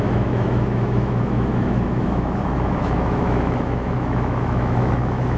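Ferry's engines running under way as the boat pulls away from the pier: a loud, steady low drone with a deep rumble beneath it.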